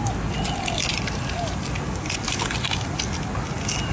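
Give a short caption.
Small scattered clicks and scrapes of AA batteries and the plastic battery compartment of an RC car's pistol-grip transmitter being handled during a battery change, over a steady background hiss.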